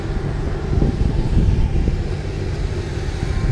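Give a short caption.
Steady low rumble of road traffic going by on a city street.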